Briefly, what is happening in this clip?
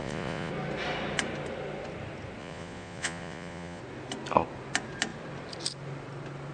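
Small tactile push buttons on a bumper car's coin-setting control board clicking as they are pressed one at a time, several sharp clicks at irregular intervals, over a faint steady low hum.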